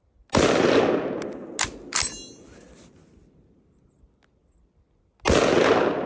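Two rifle shots from a Steyr M95/30 straight-pull rifle in 8x56 rimmed, about five seconds apart, each followed by a long echo dying away over a couple of seconds. Between them the straight-pull bolt is worked with two sharp metallic clacks, the second ringing, and another clack follows the second shot.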